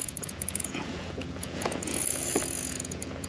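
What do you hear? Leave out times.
Daiwa spinning reel being cranked, its gears whirring and clicking as a hooked porgy is reeled up, over a steady low hum.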